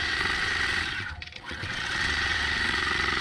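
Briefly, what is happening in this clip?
Longarm quilting machine stitching.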